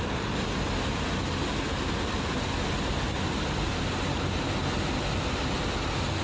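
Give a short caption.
Ferry's engines droning steadily under the loud rush of its churning propeller wake, heard from the stern while under way.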